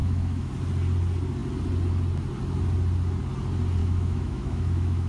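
Fishing boat's engine running underway: a steady low drone that swells and dips about once a second.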